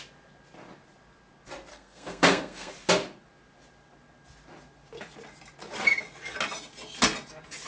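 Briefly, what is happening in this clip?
Sheet-metal rear shield of an LCD TV being handled and lifted off.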